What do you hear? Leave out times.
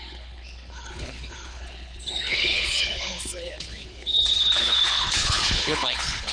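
Volleyball in a gym.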